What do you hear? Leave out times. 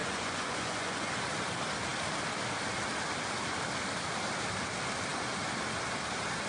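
Rushing rocky stream, white water cascading over boulders in a steady hiss.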